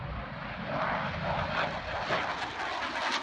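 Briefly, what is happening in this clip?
Military fighter jets flying low overhead, one after another.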